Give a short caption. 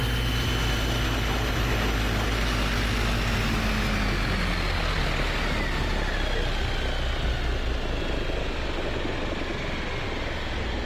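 Electric motor, gears and main rotor of an Align T-Rex 700E RC helicopter spooling down after landing, the whine falling steadily in pitch and fading.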